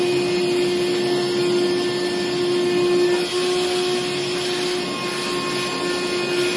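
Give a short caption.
DeWalt 20-volt cordless shop vac running steadily, a motor whine over rushing air, as its hose sucks up wood and metal shavings from the floor.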